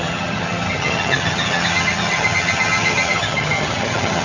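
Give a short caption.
Mud truck's engine running hard at a steady pitch under load as the lifted pickup churns through deep mud.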